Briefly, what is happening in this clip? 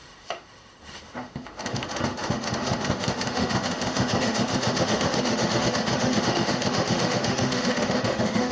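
Black domestic sewing machine stitching a zipper into quilted fabric, running in three bursts.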